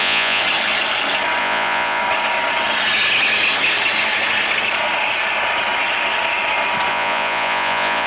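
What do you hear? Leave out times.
Homemade lathe's electric motor running steadily with a constant whine, while a hand-held chisel scrapes and cuts the spinning workpiece.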